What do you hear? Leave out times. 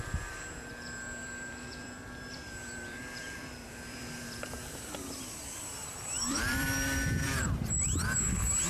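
Small radio-controlled aerobatic model plane's electric motor whining, its pitch rising and falling with throttle and cutting in and out.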